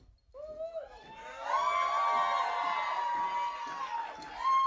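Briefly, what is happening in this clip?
Audience whooping and cheering, with several high voices holding long "woo" calls.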